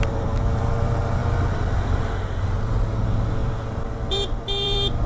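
Kawasaki Ninja ZX-4RR's 399 cc inline-four running steadily in city traffic under a constant low rumble. A vehicle horn toots twice about four seconds in: a short blip, then a slightly longer blast.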